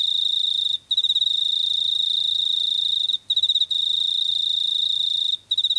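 Cricket trilling: a steady, high-pitched trill broken by three short pauses, a little over two seconds apart.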